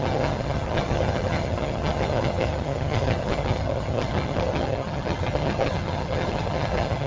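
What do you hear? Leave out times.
Railway train running along the track.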